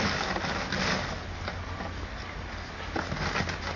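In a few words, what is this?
cardboard box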